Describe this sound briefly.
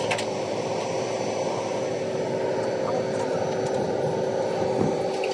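Flatbed rollback tow truck running with a steady hum while its hydraulic bed is worked.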